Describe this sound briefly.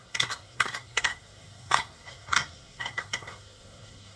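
A metal fork or spoon tapping and scraping against a tin and a dish in a quick, irregular run of clinks as tuna is added to a salad.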